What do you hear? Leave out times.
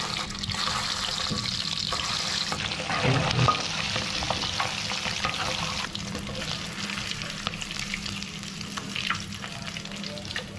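Whole eggs and pointed gourd slices deep-frying in hot oil in a karahi, a dense sizzle.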